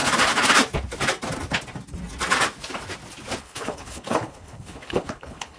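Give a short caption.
Loose plaster and old paint being scraped off a wall by hand, in irregular rasping strokes with scattered knocks and the clatter of chips.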